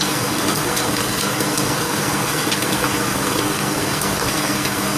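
Eating at a table: chopsticks making small, irregular clicks against a porcelain bowl, over a faint steady hum.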